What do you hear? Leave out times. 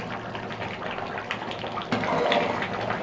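Chicken and bottle gourd curry bubbling in a large pan at a boil, with many small pops and crackles, while a ladle stirs through it.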